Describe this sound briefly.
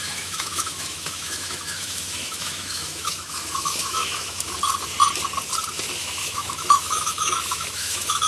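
Cattle feeding on dry straw, rustling it as they eat, with scattered clicks and a high squeaky chattering that comes and goes in the background.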